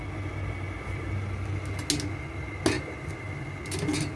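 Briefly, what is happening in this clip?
Steel ladle clinking and scraping against an empty wok a handful of times as the wok heats until it smokes, over a steady low hum from the stove.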